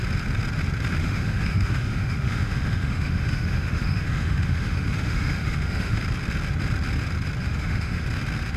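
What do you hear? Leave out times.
Honda NC700X parallel-twin motorcycle riding along at road speed: a steady rush of wind over the camera with the engine running underneath.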